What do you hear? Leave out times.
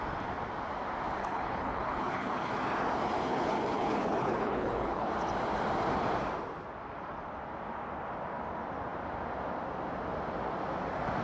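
Motorway traffic.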